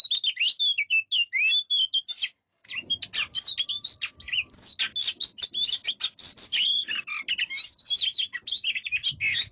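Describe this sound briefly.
Oriental magpie-robin (kacer) singing in rapid, harsh chattering runs of notes.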